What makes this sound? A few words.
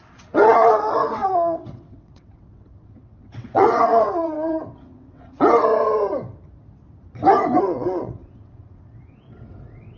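dog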